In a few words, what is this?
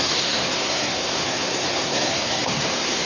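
ambient noise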